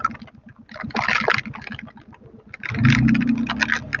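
Yuki Funrider 125 motorcycle engine running under way, its low firing pulses growing louder about three seconds in, with raindrops ticking irregularly on the microphone.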